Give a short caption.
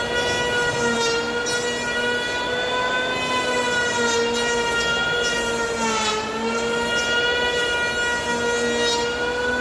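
Electric hand planer running with a steady high whine, its pitch sagging briefly now and then as the blades bite into the pine slab.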